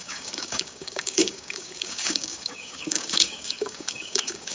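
Pony biting and chewing a carrot: a run of small crisp crunches, with two sharper snaps about one and a half seconds in and again about two seconds later.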